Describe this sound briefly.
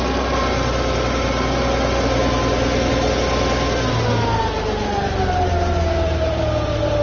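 Propane-fuelled engine of a Hyster H100XM forklift starting.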